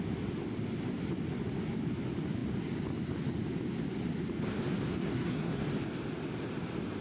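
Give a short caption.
Mountain torrent in flood, its muddy water carrying stones and debris down the channel: a loud, steady rush with a deep rumble beneath.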